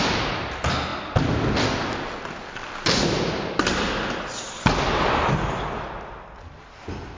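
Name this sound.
inline skates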